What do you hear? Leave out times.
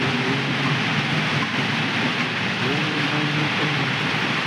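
ACE 4×4 backhoe loader's diesel engine running as the machine drives and works, its pitch rising and falling, under a loud, steady hiss.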